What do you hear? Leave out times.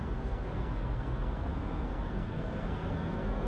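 Urban street ambience: a steady rumble of road traffic passing close by.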